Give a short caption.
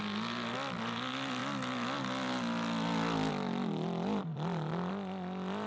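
Dirt bike engine revving hard under load as it climbs a steep dirt slope.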